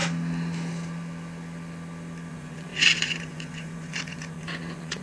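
Steady low electrical hum from an egg incubator and candling light. About three seconds in there is a brief rustle, and a few light clicks follow, typical of an egg being handled.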